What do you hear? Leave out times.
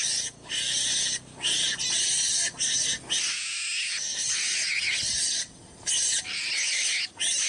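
Harsh, raspy animal calls, played as a lure to draw out a mongoose.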